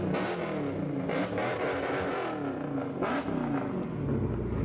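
A Dodge Charger's engine is revved hard through its exhaust about three times. The engine note climbs and falls with each rev, as the car is shown off for loudness.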